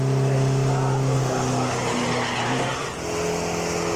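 Isuzu D-Max turbo-diesel drag truck doing a burnout: the engine held at steady high revs while the spinning rear tyres squeal. Later the engine note shifts, and near the end the revs drop sharply.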